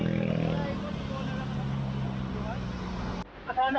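Motor scooter engine running as it passes close by, loudest at the start and easing off over about three seconds. It cuts off abruptly near the end, where a voice begins.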